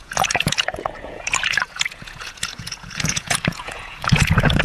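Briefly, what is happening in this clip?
Sea water sloshing and splashing against a GoPro camera housing that dips in and out of the surface: irregular splashes and gurgles.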